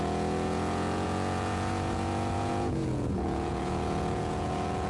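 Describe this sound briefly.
Motorcycle engine running under way. Its pitch climbs with the throttle.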